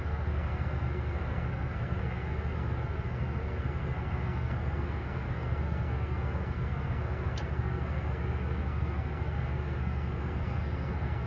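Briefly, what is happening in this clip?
A car ferry's engines droning steadily while under way, a low, even hum that does not change.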